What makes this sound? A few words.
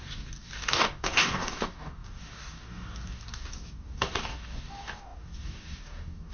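handling noise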